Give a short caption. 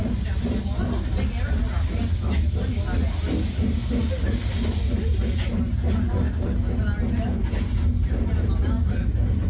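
Snowdon Mountain Railway rack steam locomotive pushing its carriage uphill, heard from inside the carriage: a loud, steady low rumble with a faint regular beat from the working engine.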